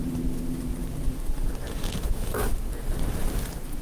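Foam brush dabbing wet Mod Podge onto a glitter-covered tumbler: soft, irregular pats, with one sharper tap about two and a half seconds in.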